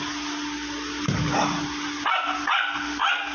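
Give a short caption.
A dog barking in play with a person.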